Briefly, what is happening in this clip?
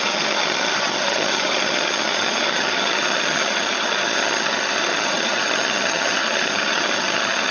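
Handheld gas blowtorch burning with a steady hissing roar as its flame plays over a freshly thrown clay bowl to firm up the wet clay.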